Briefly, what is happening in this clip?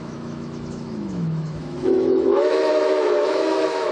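Nickel Plate Road 765, a 2-8-4 Berkshire steam locomotive, working toward the listener: its exhaust and running noise swell as it nears, over a low steady hum.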